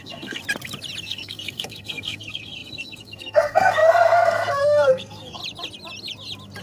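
A flock of young ayam kampung (Indonesian village chickens) peeping rapidly and continuously in high chirps. About three and a half seconds in, a cockerel crows once for about a second, ending on a falling pitch, loudest of all.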